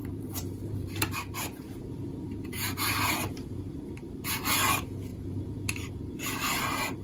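Hand vegetable peeler scraping strips of skin off an eggplant: three rasping strokes about two seconds apart, with a few light clicks in between.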